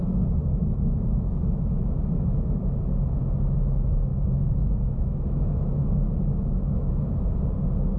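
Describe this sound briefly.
Car driving at steady speed, heard from inside the cabin: a constant low rumble of tyre road noise and engine.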